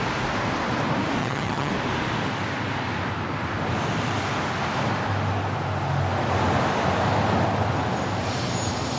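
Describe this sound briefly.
Steady low rumble of road vehicle and traffic noise.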